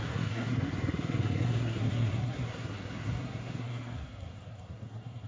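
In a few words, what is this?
vehicle engine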